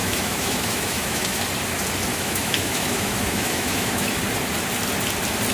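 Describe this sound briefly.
Heavy rain falling steadily, a dense even hiss.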